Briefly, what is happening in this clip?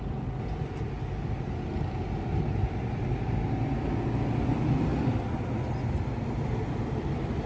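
Road traffic on an expressway, with heavy vehicles going past.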